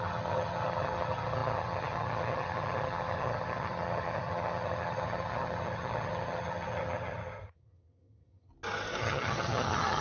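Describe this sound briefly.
Scattered clicks and knocks as an electric motor is handled and fitted onto a plywood base.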